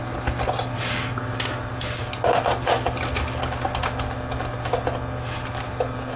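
Irregular small clicks and taps of a screwdriver and fingers working screws and plastic parts on a camcorder's plastic viewfinder housing, with a cluster of sharper clicks about two and a half to three seconds in, over a faint steady hum.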